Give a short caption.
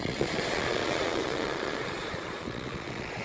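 Small waves breaking and washing up a sand beach.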